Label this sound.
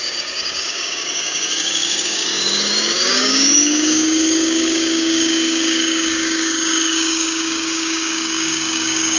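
RC helicopter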